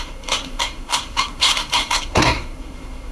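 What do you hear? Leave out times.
A 3x3 Rubik's cube being speedsolved: fast runs of plastic clicks and clacks as the layers are turned, with short pauses between runs.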